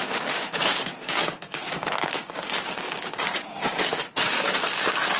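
Aluminum foil crinkling as a foil packet's sides are folded and tucked in by hand: an uneven run of crackles with a brief break about three-quarters of the way through.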